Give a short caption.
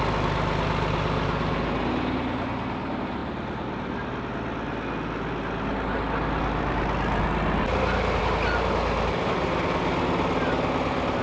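John Deere farm tractor engine running steadily as the tractor drives off.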